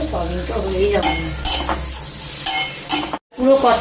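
Masoor dal lentils and onions frying in a kadai while a spatula stirs and scrapes them, with sizzling and a few sharp clicks of the spatula against the pan. The sound cuts out briefly just before the end.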